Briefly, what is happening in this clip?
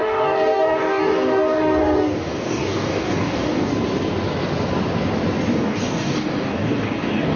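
Norfolk Southern GE C40-9W diesel locomotive's air horn sounding the grade-crossing signal as it approaches: two long blasts, a short one, and a final long one. After the last blast the locomotive runs by, and the double-stack intermodal cars follow with a steady clickety-clack of wheels over the rails.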